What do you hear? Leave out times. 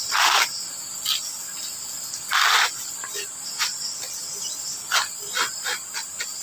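A small hand tool scraping in short strokes across a wooden slab, working filler into a crack.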